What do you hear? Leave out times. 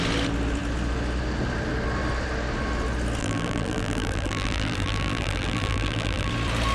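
Ingersoll-Rand SD-40 single-drum roller's diesel engine running steadily as it drives over the freshly spread gravel base.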